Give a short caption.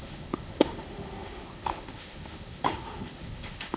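Tennis rally on a clay court.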